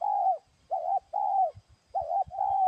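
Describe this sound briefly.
Spotted dove cooing over and over in phrases of several throaty coos, with softer, shorter coos in the gaps between phrases.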